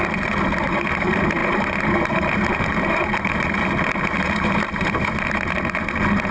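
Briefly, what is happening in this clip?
Traxxas Slash radio-controlled truck driving, heard from a camera mounted on the truck: the motor's whine rises and falls in pitch as it speeds up and slows, over steady tyre and road noise.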